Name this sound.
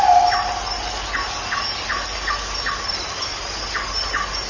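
birds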